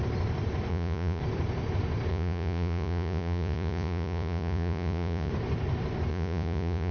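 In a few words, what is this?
bus engine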